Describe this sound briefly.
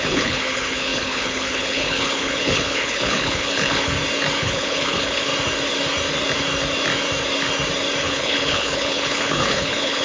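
Electric hand mixer running steadily at one speed, its beaters whipping cream cheese and butter in a bowl.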